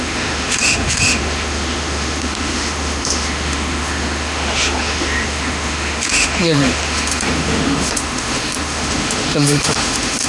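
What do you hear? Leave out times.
A safari jeep's engine running at a low, steady hum as it creeps along behind the tigress.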